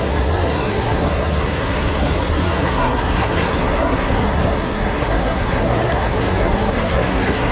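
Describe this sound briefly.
Freight train cars rolling past on the track, their steel wheels on the rails making a steady, deep rolling noise.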